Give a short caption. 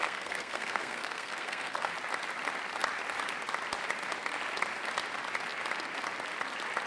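Audience applauding: the clapping breaks out suddenly and keeps up at an even level.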